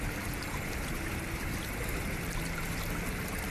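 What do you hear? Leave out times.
Shallow rocky stream running over small cascades: a steady, even rush of water. Faint high bird chirps come through a few times.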